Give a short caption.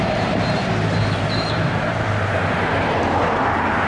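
Vintage electric tram running on street track, its wheels rumbling on the rails.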